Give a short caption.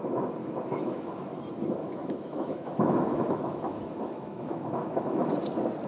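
Distant fireworks booming in a continuous rolling rumble of overlapping bangs.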